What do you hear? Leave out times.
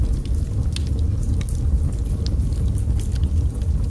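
Birch logs burning in a fireplace.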